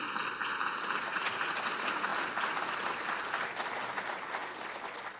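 Audience applauding: a dense, steady round of clapping from a seated crowd that cuts off suddenly near the end.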